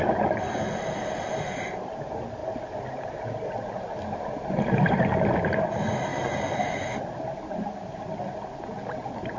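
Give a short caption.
Scuba diver breathing through a regulator underwater.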